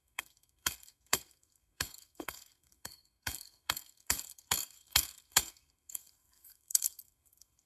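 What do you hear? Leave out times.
Dry sticks and twigs being handled and snapped by hand.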